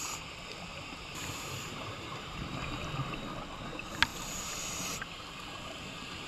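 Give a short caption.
Underwater sound of a scuba diver breathing through a regulator.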